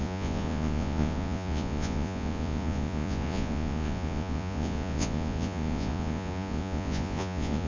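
Steady low machine hum from the running welding and power equipment, with a handful of light clicks and taps scattered through it as a gloved hand works the power station's controls.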